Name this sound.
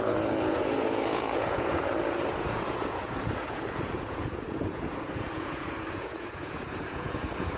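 vehicle engine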